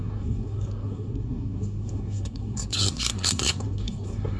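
Plastic action-figure parts being handled and fitted, a short run of light clicks and rustles about three seconds in, over a steady low electrical hum.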